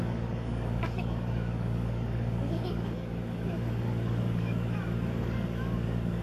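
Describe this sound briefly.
Steady low drone of the electric air blower that keeps an inflatable obstacle course inflated, running continuously, with a couple of brief thumps.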